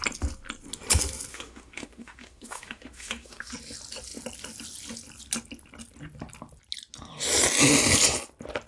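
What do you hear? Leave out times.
Close-up eating sounds of Korean cold noodles (naengmyeon) in broth: wet slurping and chewing with many short clicks.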